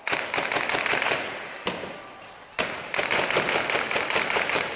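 Automatic gunfire: two long rapid bursts of shots with a single shot between them, live rounds fired at protesters.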